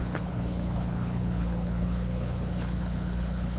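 A steady low mechanical hum, like a motor or engine running, with one faint tap about half a second in.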